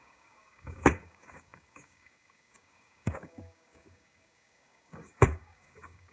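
Homemade slime being handled and pressed on a tabletop, with three sharp knocks about two seconds apart.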